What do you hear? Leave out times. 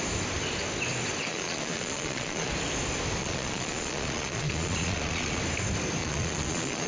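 Steady outdoor insect chorus: a high, even drone with a faint pulsing band, over a low uneven rumble, with a few faint high chirps here and there.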